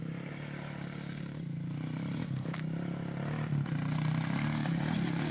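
Small dirt bike engine running at a steady speed, growing louder as the bike rides closer, with a few brief clicks along the way.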